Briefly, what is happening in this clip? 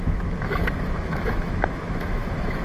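Wind rumbling on the microphone over a steady rush of water from a shallow rocky river, with scattered faint clicks.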